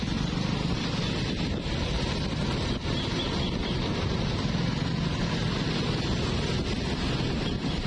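Steady rumble of a motorcycle ride in traffic: the engine running under road noise and wind on the microphone, with the level holding even throughout.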